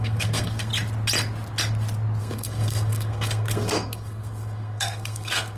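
Metal tire irons clinking and tapping against a motorcycle wheel rim as a rear tire is worked on. They make several separate sharp clicks, the loudest about four seconds in, over a steady low hum.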